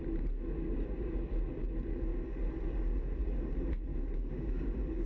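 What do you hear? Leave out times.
Steady wind and road noise on the microphone of a handlebar-mounted camera on a road bike riding in a pack, heaviest as a deep rumble.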